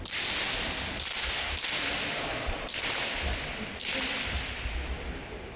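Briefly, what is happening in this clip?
A hand-pelota ball being struck and rebounding in a rally: about five sharp cracks, three of them loud, each trailing off in a long ringing echo in the empty frontón.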